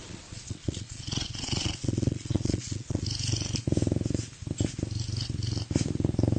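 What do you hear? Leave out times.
A serval purring: a continuous low rumble.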